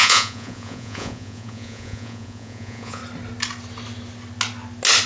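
Hard thrown objects clacking against a running electric fan: a quick double clack shortly after the start, a few faint ticks, then the loudest sharp clack near the end, over the fan's steady low hum.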